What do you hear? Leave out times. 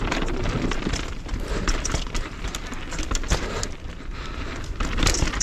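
Mountain bike rolling fast down rock slabs and dirt trail, picked up by a camera on the rider: steady tyre noise on rock and grit with constant small clicks and knocks from the bike rattling over the rough surface, over a low rush.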